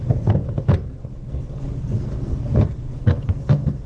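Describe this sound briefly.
Scattered knocks and clicks from hands handling wiring and mounting hardware, about seven short strokes over a steady low hum.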